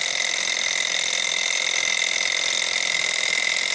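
Small glass-and-metal gamma-type Stirling engine running at speed and driving its belt-driven generator: a steady high-pitched whine over a fast, even mechanical chatter. Its metal-on-metal joints are lubricated with graphite.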